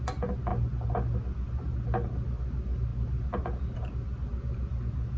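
Light, sharp clicks of flat glass beads knocking against a glass jar and a glass tabletop as they are handled and pressed on, several in quick succession at first and a few scattered ones later, over a steady low hum.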